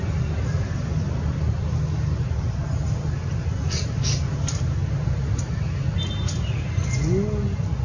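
Steady low rumble with a few short, high bird chirps about three and a half seconds in and again a couple of seconds later.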